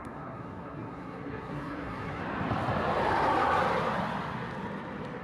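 A passing road vehicle: its noise swells steadily, peaks about three and a half seconds in, then fades away.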